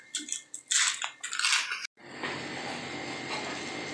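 Plastic wrapper of a processed cheese slice crinkling as it is peeled off, for about two seconds. After a sudden break, a steady sizzle of egg patties frying on a hot iron tawa over a gas flame.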